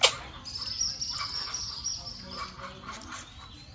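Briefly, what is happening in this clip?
Birds chirping and squawking now and then.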